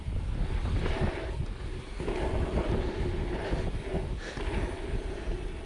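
Wind buffeting the microphone over the noise of mountain bike tyres rolling on a tarmac pump track, a steady low rumble throughout.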